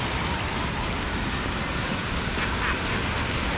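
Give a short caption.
Steady street ambience of road traffic along a city avenue, a continuous low rumble of passing vehicles, with a few faint clicks.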